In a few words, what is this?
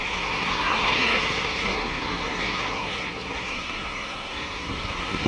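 jet airliner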